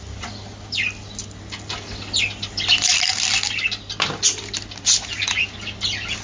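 Small birds chirping in the background, mixed with scattered light clicks and rustles from sweet packaging being handled: a plastic candy tube and a foil chocolate wrapper.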